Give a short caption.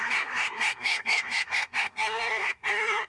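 Duck call blown hard in the blind: a long unbroken run of loud, rapid quacks and chuckles.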